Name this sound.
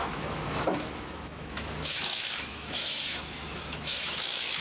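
impact wrench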